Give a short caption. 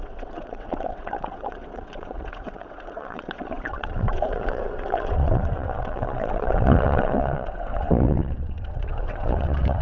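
Muffled underwater sound heard through a GoPro's waterproof housing: water gurgling and sloshing around the camera as the snorkeler swims, with many small crackles and clicks.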